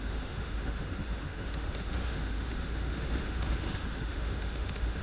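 Motorcycle engine running steadily while riding over a rough dirt track, mixed with heavy wind rumble on the camera microphone.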